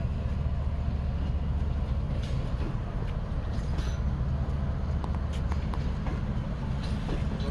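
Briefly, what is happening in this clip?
Tezgam Express passenger coaches rolling past as the train departs.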